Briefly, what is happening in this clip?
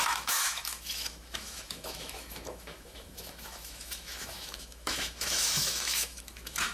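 Extra-giant sakura flower craft punch pressed down through cardstock.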